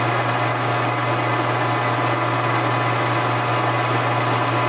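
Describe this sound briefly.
Milling machine running steadily with no cut, its spindle motor and drive giving a constant hum with a thin whine as the 3/4 inch ball end mill spins freely.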